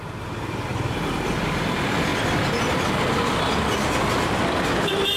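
Road traffic noise fading up from silence, engines running. Near the end a vehicle horn starts honking and holds one steady note.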